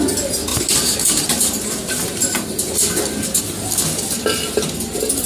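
Scattered light taps and clicks as a terracotta nest pot and a wire budgerigar cage are handled, with a few short, faint budgerigar chirps a little past halfway.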